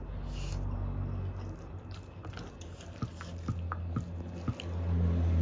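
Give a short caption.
Close-up chewing and mouth sounds of rice and egg curry being eaten by hand, with wet squishing as the fingers mix rice and curry on the plate.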